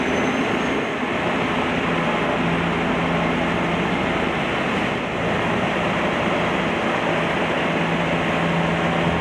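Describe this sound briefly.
Steady roar of highway traffic, with the low, even hum of a heavy-duty tow truck's engine running underneath.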